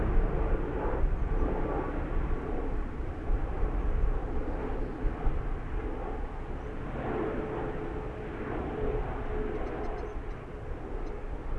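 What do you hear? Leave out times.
Japan Airlines Boeing 787 climbing out overhead and banking, its GEnx turbofans giving a steady, low jet roar.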